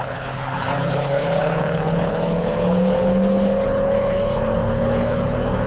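Car engines on a race track, running hard with their note climbing steadily in pitch as they accelerate away through a corner, over a low rumble.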